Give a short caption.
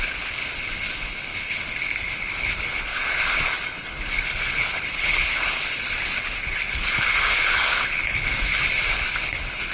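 Skis sliding and scraping over soft, slushy spring snow, a steady swishing hiss, with a few sharp clicks.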